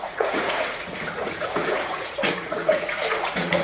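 Footsteps splashing through shallow water on the floor of an old mine tunnel, a string of uneven steps.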